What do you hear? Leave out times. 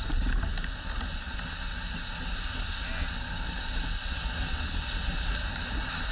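Dog sled gliding over a packed snow trail.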